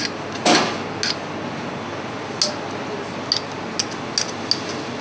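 Light, irregular clicks and taps of kitchen utensils, about nine in all with one louder knock early on, over a steady faint hiss.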